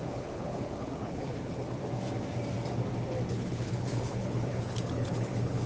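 Steady low hum of a refrigerated drinks cooler and ventilation, a little louder from about halfway. Near the end come quick crackling clicks as a plastic sports-drink bottle is handled and pulled off the shelf.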